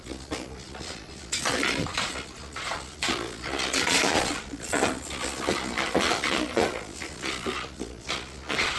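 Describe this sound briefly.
A litter of bullmastiff puppies playing: scattered knocks, scuffles and rustles of paws and toys on a hard floor, coming in uneven clusters.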